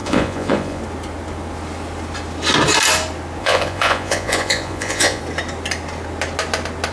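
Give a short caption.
Stainless steel camping pots and cups clinking and knocking on an aluminium table as eggs are set into a stainless pot.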